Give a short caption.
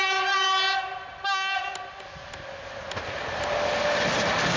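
EP07 electric locomotive sounding its horn.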